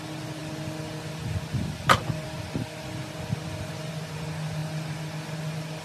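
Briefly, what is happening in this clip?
Steady mechanical hum with a low drone.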